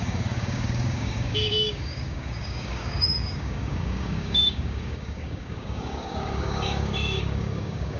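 Street traffic: a steady low rumble of passing vehicles, with brief vehicle horn beeps cutting through a few times, the loudest about halfway through.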